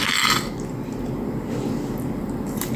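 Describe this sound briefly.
Close-miked eating of rice and stew with a metal spoon: chewing and mouth sounds, with a few sharp clicks and scrapes of the spoon on the ceramic plate.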